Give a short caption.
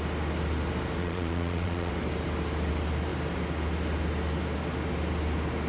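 Steady low drone of the standing diesel-hauled express train running at idle.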